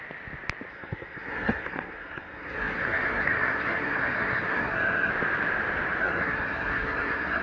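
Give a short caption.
Torrential rain pouring down, a dense steady hiss.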